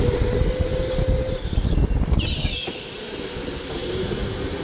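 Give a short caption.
Electric go-kart motor whining from on board the kart, its pitch climbing with speed and dropping each time the driver lifts for a corner, over a steady low rumble of the kart rolling on the concrete.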